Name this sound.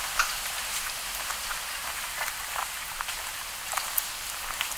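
footsteps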